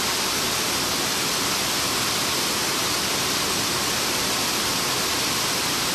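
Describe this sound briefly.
Steady rush of Nabegataki, a wide curtain waterfall, pouring into its plunge pool, heard from the hollow behind the falling water. A loud, even hiss that does not change.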